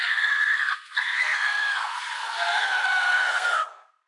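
A boy screaming, three long high-pitched screams in a row, the last one sliding down a little in pitch and cut off suddenly near the end.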